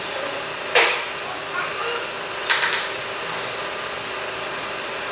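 A wrench clinking against metal while the starter motor cable bracket is fitted and tightened under the car: one sharp clink about half a second in and a short cluster of smaller clicks around three seconds, over a steady workshop hum.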